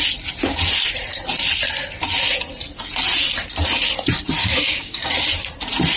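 A hand mixing soaked Gobindobhog rice with ground garam masala in a steel bowl: soft, irregular crunching and rustling of the wet grains, with a few light knocks.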